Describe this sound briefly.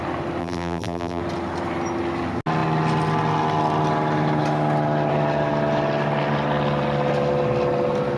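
Road traffic and running vehicle engines: a steady engine hum.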